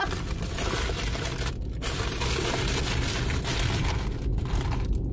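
Paper sandwich wrapper crinkling and crackling as it is pulled open and handled around a breakfast sandwich, with brief pauses in the rustling.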